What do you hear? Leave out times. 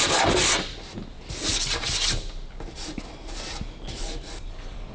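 Body file scraping in quick, rhythmic strokes across an aluminium bonnet panel, in three runs with short pauses between. The filing skims the high spots to show up and level the surface during metal finishing.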